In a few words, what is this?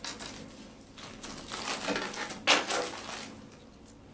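plastic bag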